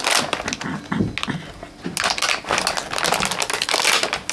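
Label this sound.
plastic packaging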